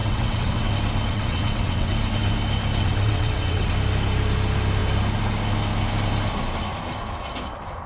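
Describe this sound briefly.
Skid steer running hard while its lift arms raise a stripped car body shell.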